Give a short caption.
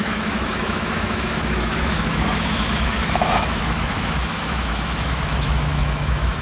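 Heavy truck engine idling: a steady low drone.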